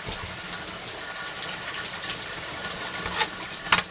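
Heavy rain falling as a steady hiss. Near the end come two sharp clicks from a knife against a plate as frozen pork is cut.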